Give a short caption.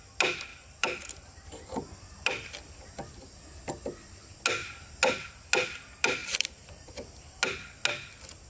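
Hammer driving nails into timber: sharp, ringing strikes in quick runs of several at a time, with short pauses between runs.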